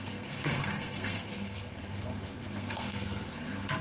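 A metal ladle knocking against the metal kadai as dal is ladled in: three sharp clinks, the loudest about half a second in and two lighter ones near the end, over a faint steady low hum.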